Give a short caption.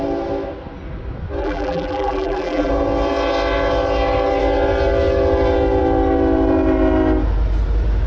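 Union Pacific freight locomotive's multi-note air horn blowing the long, long, short, long grade-crossing signal as the train comes on at speed.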